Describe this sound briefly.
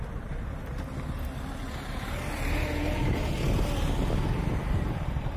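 Heavy machinery and vehicle engines running: a steady low rumble.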